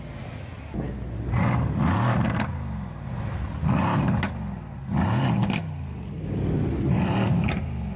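Mercedes-AMG C63 S coupé's twin-turbo V8 revved in repeated blips, each rising and falling in pitch, about every one and a half seconds.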